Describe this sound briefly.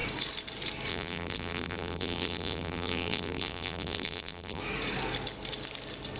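A rainbow lorikeet rolling on its back on newspaper, rustling the paper and knocking about a plastic lattice ball toy: a steady run of small scuffs, clicks and taps.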